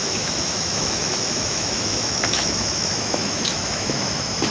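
Steady, high-pitched chorus of insects in summer woodland, one unbroken buzz over a soft, even hiss.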